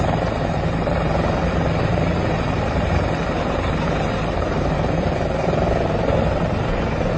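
Helicopter running steadily, heard loud from on board: a dense, even rotor-and-engine din with a low steady hum under it.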